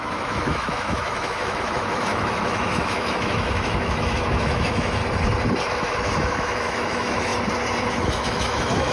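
International MV-series service truck's diesel engine idling steadily, heard close to the truck.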